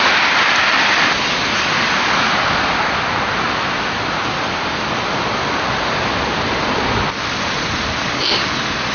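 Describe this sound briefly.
Cars' tyres swishing through standing floodwater on a road, over a steady rush of water.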